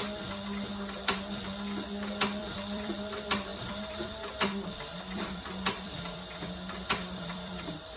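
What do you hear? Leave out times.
Heavy-duty cylinder-arm leather sewing machine stitching thick leather slowly, one stitch at a time.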